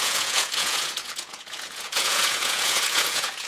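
Plastic poly mailer bag crinkling and rustling as it is pulled open by hand, with the clear plastic bag of the garment inside rustling as it comes out. The crinkling comes in irregular loud surges and dies down just before the end.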